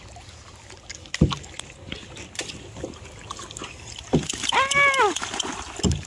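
Wooden canoe paddle knocking and sloshing in shallow swamp water among sunken logs, with a dog wading and splashing beside the canoe; several sharp knocks come a second or so apart. About halfway through, a short high call rises and falls.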